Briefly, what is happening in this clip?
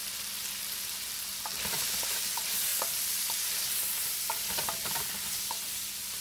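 Chopped onion, capsicum and tomato sizzling in oil in a wok as a wooden spatula stirs in the chilli and curry powder, with short scrapes and taps of the spatula against the pan.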